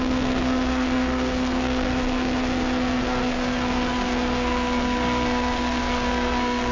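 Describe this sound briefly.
Honda CBR500R's parallel-twin engine droning at a steady cruise.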